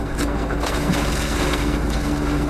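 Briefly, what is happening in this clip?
Fishing boat's engine and hydraulic longline hauler running with a steady hum.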